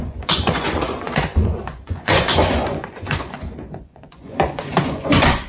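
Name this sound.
handling noise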